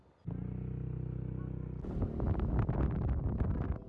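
Motor scooter engine starting about half a second in and running steadily, then the scooter pulls away about two seconds in, its engine under throttle mixed with wind buffeting the microphone.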